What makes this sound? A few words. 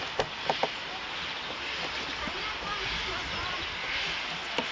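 steam locomotive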